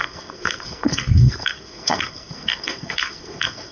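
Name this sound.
footsteps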